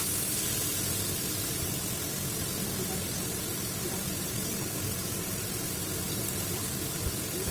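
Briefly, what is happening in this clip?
Chicken pieces sizzling as they are stir-fried in a wok, with a metal spatula scraping and clicking against the pan.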